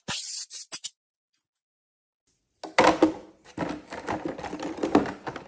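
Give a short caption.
Three short hissing sprays onto a chainsaw guide bar and chain. After a brief pause comes a long stretch of rapid scrubbing and scraping as the bar and chain are cleaned.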